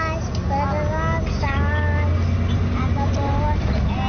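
A toddler's high voice in several drawn-out, sung notes over the steady low rumble of a moving vehicle's cabin.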